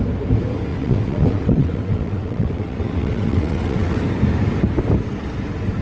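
Moving Indian Railways express passenger coach, heard from on board: a steady low rumble of wheels on the rails, with irregular clacks and knocks.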